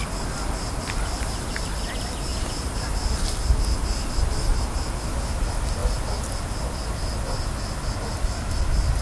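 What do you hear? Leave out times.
A steady, high-pitched chorus of insects chirring with a fast, even pulse, over a low rumble and a few brief scuffs.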